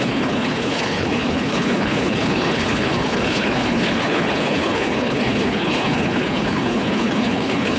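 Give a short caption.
Norfolk Southern freight cars, covered hoppers and boxcars, rolling steadily past with a continuous rumble and wheel clatter over the rail joints.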